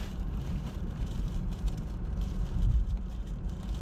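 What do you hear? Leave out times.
Steady low rumble of road and tyre noise heard inside a moving car's cabin.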